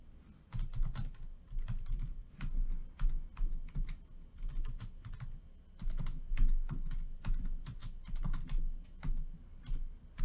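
Typing on a computer keyboard: quick, irregular key clicks in short runs, starting about half a second in.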